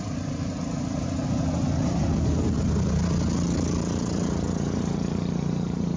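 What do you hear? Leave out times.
A motor vehicle passing.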